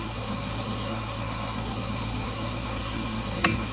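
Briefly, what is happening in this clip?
Several short blasts of air blowing wood chips off a freshly cut end-grain larch bowl blank.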